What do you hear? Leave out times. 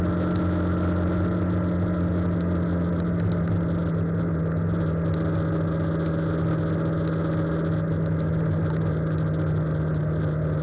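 Motor vehicle's engine running steadily on the move in the rain.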